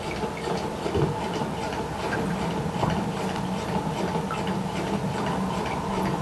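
Quarter-scale Rider-Ericsson hot air pumping engine running slowly, its mechanism making a faint, steady ticking in an even rhythm, over a soft steady hum.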